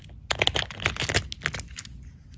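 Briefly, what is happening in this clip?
Clear plastic storage compartments of small nail charms being handled, the charms rattling against the plastic in clattering bursts.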